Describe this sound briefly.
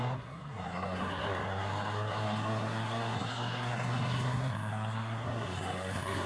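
Diesel engines of drag-racing semi trucks at full throttle.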